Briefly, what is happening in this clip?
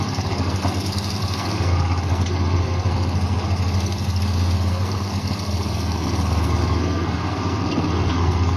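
Diesel engine of a Komatsu crawler excavator running steadily under working load. Its low hum swells and eases a little as it digs.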